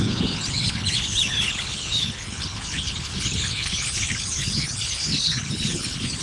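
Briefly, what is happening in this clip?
A huge flock of blackbirds calling all at once: a dense, unbroken chorus of squeaky chirps and whistles. Low rushing swells of noise come and go a few times underneath.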